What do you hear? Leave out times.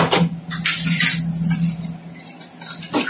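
Irregular light clicks and taps of a hand tool and small parts being handled against a monitor's sheet-metal chassis, over a faint steady low hum.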